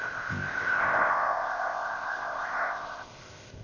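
A faint, long breath from a woman lying in bed, about four seconds of breathy airflow that swells in the middle and fades shortly before the end, heard through a video call's audio.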